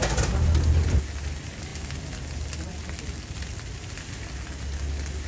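Chicken shawarma meat sizzling on a hot flat griddle: a steady hiss, louder with a few clicks for about the first second, then quieter and even.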